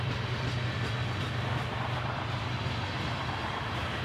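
Freight train's open-top hopper cars rolling past at speed: a steady, loud noise of steel wheels on rail.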